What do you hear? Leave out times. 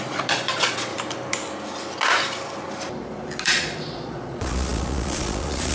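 Handling sounds of unpacking a monitor's accessories: scattered light clicks and taps of plastic parts and a cable on a desk, with one sharper knock.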